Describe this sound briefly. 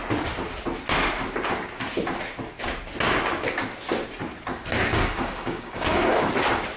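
Bare-fisted punches and kicks landing on a Dripex free-standing punching bag.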